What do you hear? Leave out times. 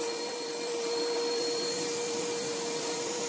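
Vacuum cleaner running with a steady whine as its hose sucks dust out of a refrigerator's clogged condenser coils. The sound dips briefly a few times.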